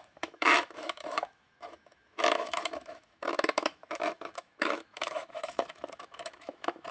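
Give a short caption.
Thin plastic water bottle crinkling and crackling in irregular bursts as it is twisted, crushed and cut apart by hand.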